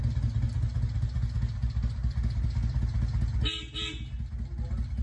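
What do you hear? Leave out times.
Moto Guzzi V7's transverse V-twin engine idling after being started on the choke.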